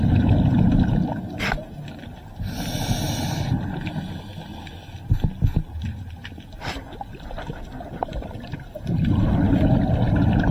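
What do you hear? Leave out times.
Scuba diver breathing through a regulator underwater.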